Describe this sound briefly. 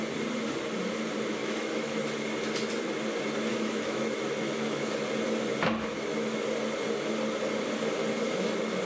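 Steady hum of a household appliance motor running.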